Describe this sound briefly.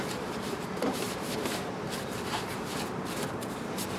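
Soft-bristled brush scrubbing a wet, greasy plastic engine cover.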